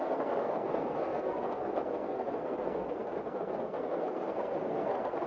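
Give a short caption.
Hyundai Genesis Coupe on the move.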